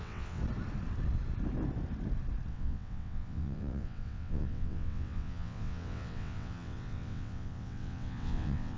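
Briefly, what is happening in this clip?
Loud, steady low rumble of road traffic, with motorcycles passing.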